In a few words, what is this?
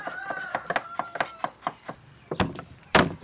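cleaver chopping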